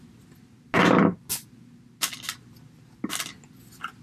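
Hand snips cutting through the thin plastic legs of a miniature doll table: a few sharp snaps and clicks, the loudest about a second in.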